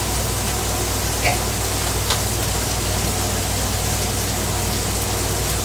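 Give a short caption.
Ground-beef burger patties sizzling on a Blackstone flat-top griddle, a steady hiss.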